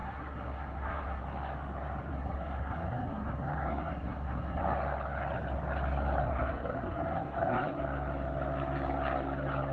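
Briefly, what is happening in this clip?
Rolls-Royce Merlin V12 engine of a Supermarine Spitfire Mk Vc running at high power as the fighter flies low and climbs away, a steady propeller drone.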